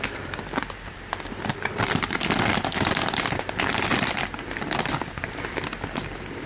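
Clear plastic zip-lock bag crinkling as it is handled, with faint crackles, busiest about halfway through and thinning out toward the end.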